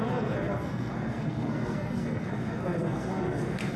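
Indistinct background voices of people talking in an indoor public space, with a single sharp click near the end.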